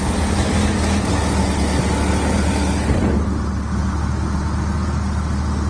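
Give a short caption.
40 hp EFI Pro-Drive outboard mud motor running steadily at speed while pushing the boat through thick water hyacinths.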